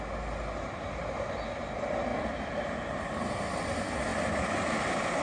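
Tatra KTNF6 articulated tram approaching along its track, its running noise growing steadily louder.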